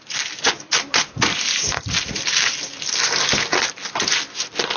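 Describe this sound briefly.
Plastic mailer bag crinkling and rustling in irregular bursts as it is folded and handled around a packed item.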